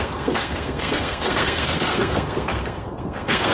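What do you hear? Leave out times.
Hands rummaging through craft supplies on a table, rustling paper and plastic in short patches.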